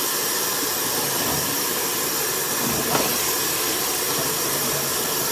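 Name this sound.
water tap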